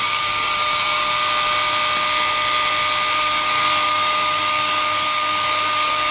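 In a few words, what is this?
hair clippers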